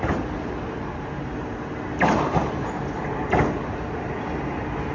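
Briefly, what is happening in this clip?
Horyong PE700 ladder truck's loaded lift platform running up the extended ladder.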